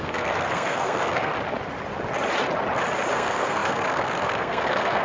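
Helicopter in flight heard from on board: a loud, steady rush of wind and rotor noise on the microphone.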